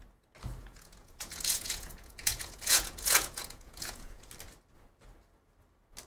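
Foil wrapper of a Panini Phoenix football trading-card pack crinkling and tearing as it is ripped open by hand, in irregular bursts that are busiest in the middle.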